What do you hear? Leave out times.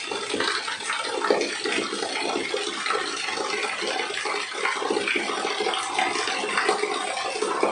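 Rainwater from a terrace drain outlet pouring down a wall into a floor drain channel.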